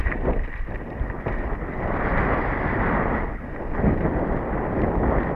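Downhill mountain bike descending at speed on a dry, rocky dirt trail: tyres rumbling over dirt and stones and the bike rattling, with wind buffeting the helmet camera's microphone. A steady rush with many small knocks and jolts.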